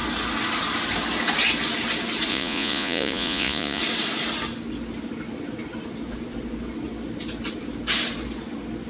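Kitchen tap running into the sink, cut off abruptly about halfway through, followed by a few light knocks.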